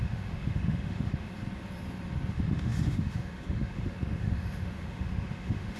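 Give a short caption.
A car's engine runs with a steady hum at low speed.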